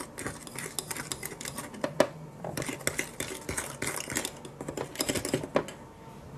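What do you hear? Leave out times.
A tiny plastic spoon stirring and scraping in a small plastic toy bowl, mixing Konapun powder and water into a gel.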